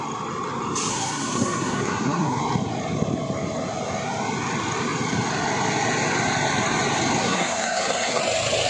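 Heavy truck's diesel engine running close by, with a steady hiss that cuts in abruptly about a second in.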